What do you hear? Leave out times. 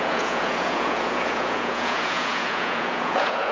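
Indoor ice rink ambience during a hockey game: a steady din of skates and play on the ice.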